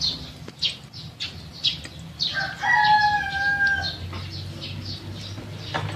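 A rooster crows once near the middle, a single held call of about a second and a half, over a scatter of short high ticks.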